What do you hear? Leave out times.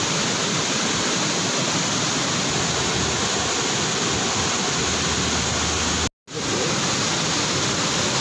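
Steady rushing of a waterfall.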